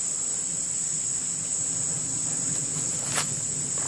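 Steady high-pitched insect chorus in summer woodland, with a single sharp click about three and a half seconds in.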